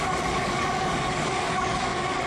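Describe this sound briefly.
Electric multiple-unit trains passing through a station.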